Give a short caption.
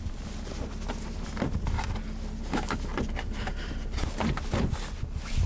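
Handbrake trim's retaining pins being pushed into a BMW M4's centre console by hand: a run of irregular clicks and knocks with rubbing of trim and fabric, over a steady low hum.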